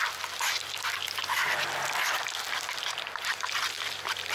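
Metal spoon scraping and clinking around a small metal bowl in quick, irregular strokes as pepper gravy is stirred to work out the lumps, with one sharp click about three and a half seconds in.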